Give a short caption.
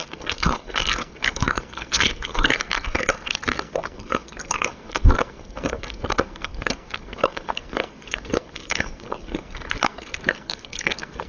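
Close-miked chewing of raw abalone sashimi: a long run of irregular small clicks and wet mouth sounds as the firm flesh is chewed.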